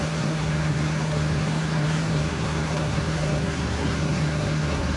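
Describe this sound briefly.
New Holland TD80D tractor's diesel engine running steadily under load, pulling a disc plough through soil.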